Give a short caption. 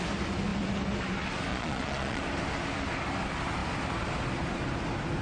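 Steady hiss of rain, with a low steady hum from a MAX light rail train standing at the platform with its doors open.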